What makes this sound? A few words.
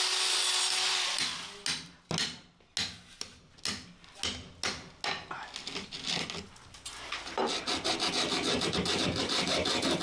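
saw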